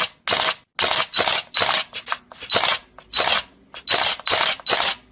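Camera shutter firing repeatedly, about a dozen short clicks at an uneven pace of roughly two a second.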